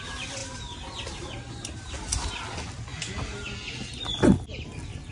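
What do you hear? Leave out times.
Chickens clucking in the background.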